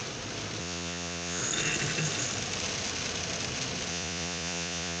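Steady in-cabin noise of a car driving on a rain-soaked, waterlogged road: low engine hum and the hiss of tyres on wet asphalt, with a brief louder swell of hiss about two seconds in.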